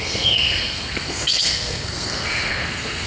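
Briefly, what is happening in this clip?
Wild birds calling and singing over a steady background hiss.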